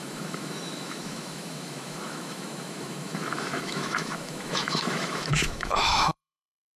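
Rustling and handling noise close to a chest-mounted camera's microphone, building from about three and a half seconds in to loud knocks about five and a half seconds in as something brushes the camera. The sound then cuts off abruptly to dead silence.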